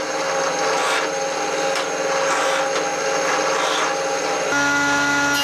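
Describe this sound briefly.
A drill press with a countersink bit cuts into a wooden board.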